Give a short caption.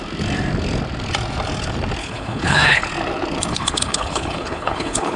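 Steady rumbling drone of riding along a rough off-road track, with wind on the microphone.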